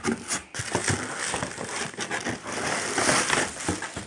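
Plastic packaging crinkling and rustling as hands rummage through a cardboard box of wrapped products, a steady run of small crackles that dips briefly near the end.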